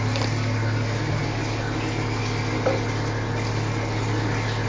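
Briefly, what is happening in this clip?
Tap water running from a chrome cross-handle faucet into a ceramic washbasin as hands are rinsed under the stream, a steady hiss. A steady low hum runs underneath.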